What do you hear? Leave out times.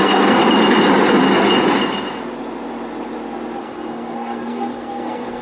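Yellow DM-31 rail motor car rolling past close by: its engine and wheels on the rails, with a thin high-pitched squeal and occasional clicks.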